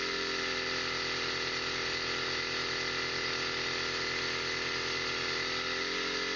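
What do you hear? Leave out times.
PWM-driven HHO electrolysis cell and its MOSFET controller running under load: a steady high whine at about 2 kHz, the PWM switching frequency, over a steady rushing hiss.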